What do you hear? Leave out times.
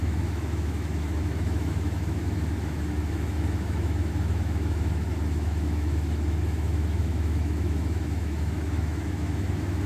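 A diesel passenger train idling at the platform: a steady, unbroken low engine hum.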